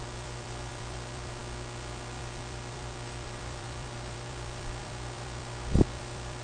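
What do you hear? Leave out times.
Steady low engine drone and road noise inside a semi-truck's cab while driving. A single thump.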